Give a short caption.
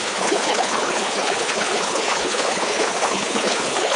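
Flowing water making a steady, even rush.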